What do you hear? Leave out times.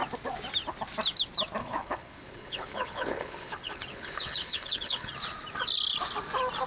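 Days-old chicks peeping faintly: many short, high, downward-sliding cheeps scattered throughout.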